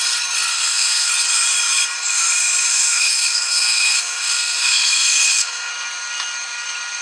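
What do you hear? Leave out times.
Bandsaw cutting a thick laminated hardwood blank along a traced curve: a steady machine tone under the cutting noise.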